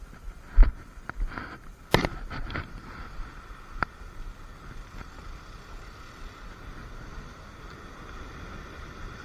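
A handful of sharp knocks and thumps in the first half, the loudest about half a second in, over steady background noise.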